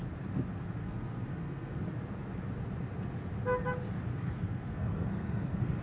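Steady low rumble of slow road traffic heard from inside a car, with a car horn giving two short toots about three and a half seconds in.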